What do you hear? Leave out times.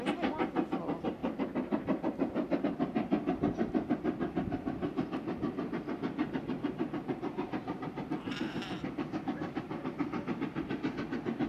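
Steam locomotive hauling a passenger train away from a station.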